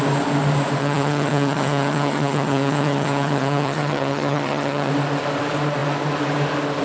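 The E-2D Advanced Hawkeye's twin turboprop engines running steadily on deck with propellers turning: an even rushing noise over a constant low drone and a faint high whine. The aircraft is chained down and about to power down.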